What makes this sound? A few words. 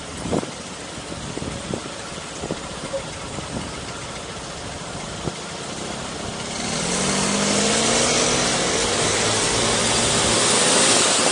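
car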